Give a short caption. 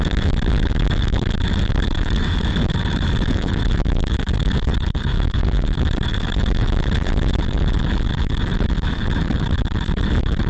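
Riding motorcycle at road speed: a loud, steady rumble of wind buffeting the camera's microphone mixed with engine and road noise.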